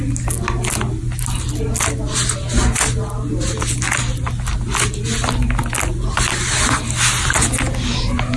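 Fingers poking and pressing a watery, jiggly slime, making faint, irregular squishy clicks and pops, a few a second, with one louder pop about two and a half seconds in.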